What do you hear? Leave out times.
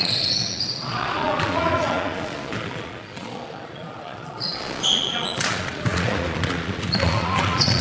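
Live basketball game sound in a large echoing gym: a basketball bouncing on the hardwood floor in repeated sharp knocks, short high-pitched sneaker squeaks, and players' voices calling out on the court.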